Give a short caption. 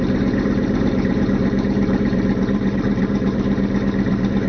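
Chevrolet Silverado pickup's engine, heard at its exhaust, starting with a brief rev that falls and settles into a steady idle.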